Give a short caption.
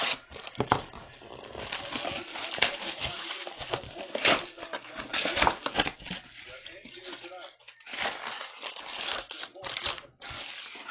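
Plastic wrap and foil trading-card packs from a Panini Select basketball box being torn open and crumpled by hand: irregular rustling with sharp rips.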